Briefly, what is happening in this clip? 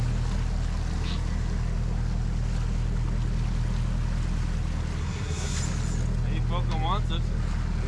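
Fishing charter boat's engine running with a steady, even low hum.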